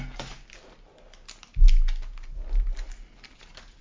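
Packaging crinkling and rustling as an item is pulled from a box and handled, with a dull thump a little over one and a half seconds in.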